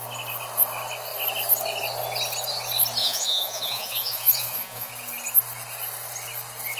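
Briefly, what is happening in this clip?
Insects chirping steadily.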